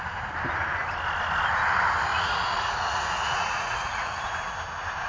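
Small electric RC biplane's motor and GWS 5043 propeller buzzing in flight at a distance, swelling about one and a half seconds in and easing off again as it passes.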